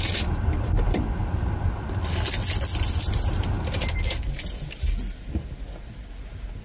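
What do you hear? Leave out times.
Metallic jingling and rattling handling noises over the steady low hum of an idling car engine.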